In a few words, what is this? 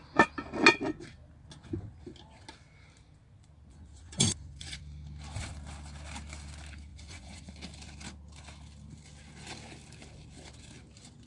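Dutch oven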